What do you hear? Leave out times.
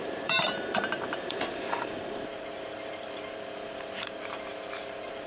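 Minced garlic and red chili frying in hot oil in a wok, stirred with a wooden spatula.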